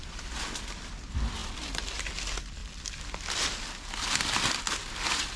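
Dry leaves and undergrowth rustling and crunching underfoot as people push through dense vegetation, in uneven bursts that are busiest in the second half.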